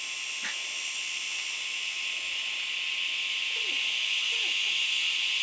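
A steady high-pitched hiss or buzz, with a few faint short falling squeaks and a couple of brief clicks.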